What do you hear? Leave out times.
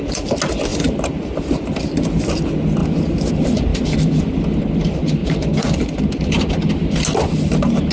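Small metallic clicks and rattles of hand tools and hose clamps as coolant hoses are worked off the underside of a throttle body.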